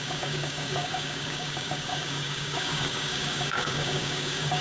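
Tap water running steadily into a bathroom washbasin. It gets a little louder about halfway through and cuts off abruptly near the end.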